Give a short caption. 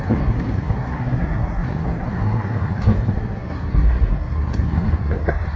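Steady low rumble of wind buffeting the microphone of the camera mounted on the moving slingshot ride capsule, with a few faint clicks.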